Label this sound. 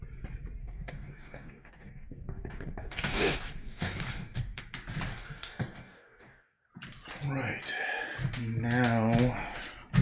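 handling noise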